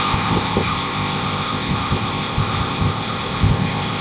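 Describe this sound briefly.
A reach-in cooler's condensing unit running steadily, its condenser fan and compressor giving a constant hum. The compressor is running but not pulling the suction pressure down, which the technician takes for a likely bad compressor, perhaps with a bad suction valve.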